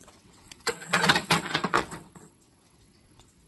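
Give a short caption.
Coins tossed into a wooden shrine offering box.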